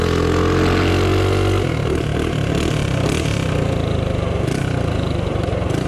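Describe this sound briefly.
Tillotson 212E single-cylinder four-stroke engine on a built Baja Warrior mini bike, run hard under way.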